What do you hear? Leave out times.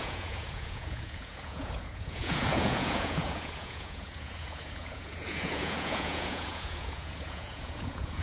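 Small seawater waves washing up onto a sandy, pebbly shore and running back.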